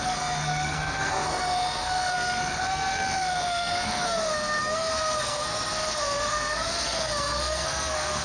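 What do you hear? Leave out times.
Steady high whine of a handheld power tool working on a steel ship hull. Its pitch wobbles, dipping and rising as the load changes, over a hissing background.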